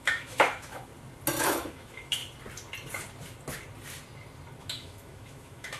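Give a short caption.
Kitchen utensils clinking and knocking against a bowl and the countertop in irregular, scattered strikes.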